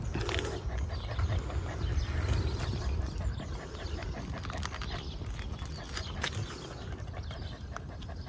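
A chow chow puppy panting quickly, over a low rumble, with a few sharp clicks near the end.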